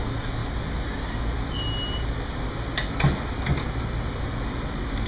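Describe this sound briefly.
A few light clicks and taps as hands fit the plastic module of a 2N Helios IP door station into its mount, over a steady low rumble.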